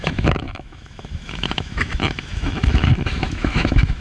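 Irregular splashing, knocks and crackles over a low rumble as a hooked fish thrashes at the surface beside the boat, growing busier from about one and a half seconds in.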